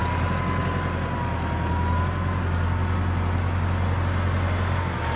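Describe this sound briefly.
Farm tractor's diesel engine running steadily under load as it pulls on a tow strap, a low drone with a steady high whine over it. A light knock or two sounds from the strained hitch.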